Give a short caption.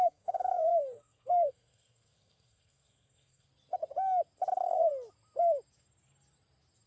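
Spotted dove cooing its call over and over.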